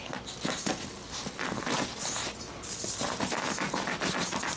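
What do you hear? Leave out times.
A Miniature Pinscher pouncing on, pawing at and mouthing a cicada on carpet: irregular scuffs, taps and scratching noises that come and go in flurries.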